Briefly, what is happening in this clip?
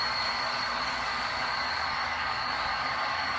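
Model train of F40PH locomotives and passenger cars running along the layout track: a steady, even hiss of wheels and motors with a thin high tone held throughout.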